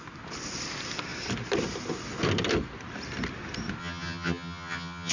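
Hood latch and release of a Mercedes-Benz CL500 being worked one-handed: a few sharp clicks and clunks, the strongest about two and a half seconds in, over a steady low hum.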